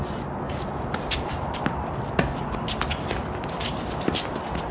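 Pickleball rally: sharp pops of paddles striking the plastic ball, the loudest about halfway through and near the end, among lighter scuffs and shuffling of shoes on the hard court.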